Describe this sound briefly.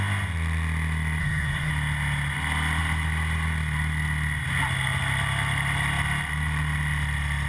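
Classic BMW racing sidecar outfit's engine running hard, heard from on board. The engine note steps up and down abruptly several times with gear changes, over constant wind rush.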